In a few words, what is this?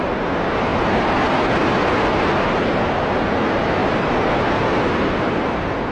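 noise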